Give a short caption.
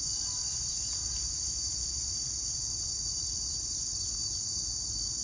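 Insects droning steadily at a high, even pitch over a low background rumble.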